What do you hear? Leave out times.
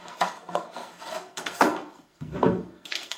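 Handling noise of a 3D-printed plastic slide being drawn out of its clear plastic sleeve and fitted onto a Cyma CM030 airsoft pistol: scattered light clicks and rubbing.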